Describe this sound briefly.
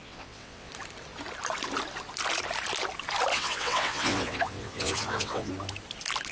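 Shallow stream water splashing and sloshing in repeated bursts as hands reach in and grab a freshwater crab.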